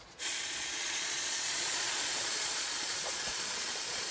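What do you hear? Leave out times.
A few sharp metallic clinks as the thin windscreen and steak are set on a small camp stove.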